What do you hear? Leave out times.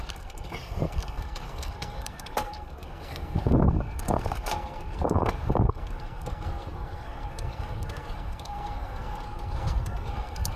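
Road bike riding at speed: steady wind on the microphone and tyre noise, with a thin steady whine. Several heavy low thumps are heard.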